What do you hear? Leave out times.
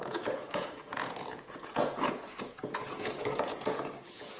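Cardboard packaging being handled: a camera in a hard plastic housing and a cardboard insert lifted and slid out of a box, with rustling and scraping and scattered sharp clicks and taps.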